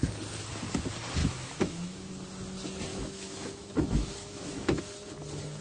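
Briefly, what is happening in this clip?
Leafy camouflage netting being lifted and shaken out, rustling, with scattered knocks and clicks.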